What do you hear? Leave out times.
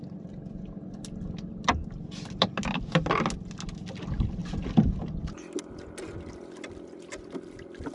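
Small fishing boat on the move.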